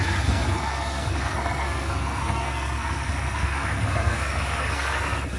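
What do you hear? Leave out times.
Hydro-excavation vacuum truck running, really loud: a steady low engine-and-blower rumble under a rushing hiss of air and water, with scattered short knocks.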